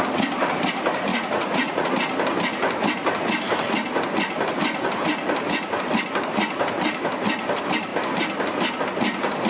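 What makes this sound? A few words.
stationary engine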